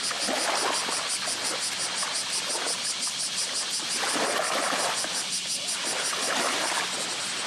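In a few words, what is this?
water splashing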